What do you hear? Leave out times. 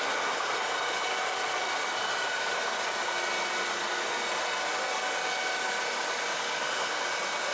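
Giddings & Lewis 65-C5-F floor-type horizontal boring mill running.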